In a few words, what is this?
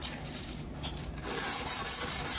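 sandpaper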